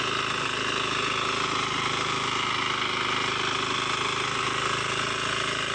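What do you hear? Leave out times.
Mini power tiller's engine running steadily under load, its rotary tines churning dry soil.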